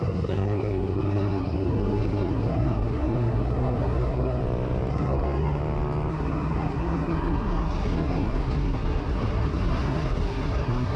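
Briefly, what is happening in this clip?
Vintage Honda XR100 dirt bike's air-cooled four-stroke single-cylinder engine at race pace, revs climbing and falling as it shifts up and down through the gears.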